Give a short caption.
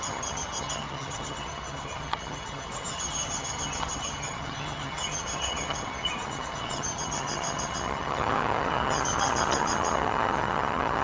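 Baltimore oriole nestlings begging from their hanging nest.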